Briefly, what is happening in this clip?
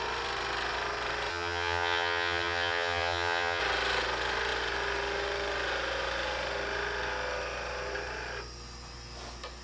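Turning chisel cutting a spinning wooden spindle on a Carba-Tec mini lathe: a steady scraping, shaving sound of the tool on the wood over the lathe's motor hum, breaking off briefly several times.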